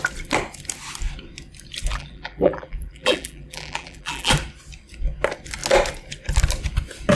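Thin plastic water bottle crackling and crinkling in the hand as it is lifted, squeezed and drunk from, in irregular sharp crackles with a few louder snaps.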